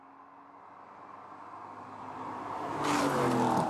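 Chevrolet Corvette C5 Z06 with its 5.7-litre LS6 V8 driving past: the engine and tyre noise grow steadily louder as the car approaches, peak about three and a half seconds in, and the engine note drops in pitch as it goes by.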